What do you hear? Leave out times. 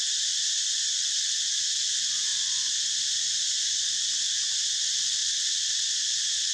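Steady insect chorus: a constant high, shrill buzzing that neither rises nor falls.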